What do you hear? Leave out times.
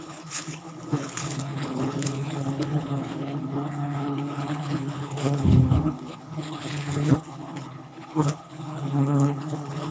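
Wild forest honey bees buzzing in a steady swarm close around, with single bees passing by in rising and falling whines. There are a few sharp knocks.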